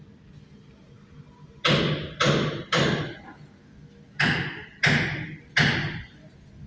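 Six sharp knocks in two sets of three, each ringing out briefly.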